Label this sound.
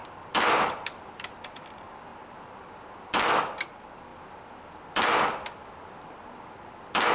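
carbine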